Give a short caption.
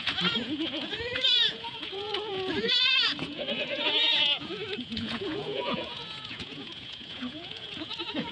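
A herd of goats bleating: half a dozen wavering calls one after another.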